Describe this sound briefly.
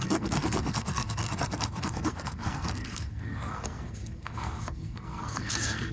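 Ballpoint pen tip scribbling across metal foil tape in quick, short scratching strokes, with a few brief pauses. The scribbling textures the smooth tape so that ink will later stick to it.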